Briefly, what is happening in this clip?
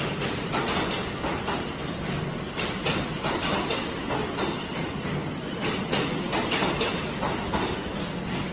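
R46 subway train pulling into an underground station: a steady rumble with wheels clicking over rail joints, slowly getting quieter as the train slows.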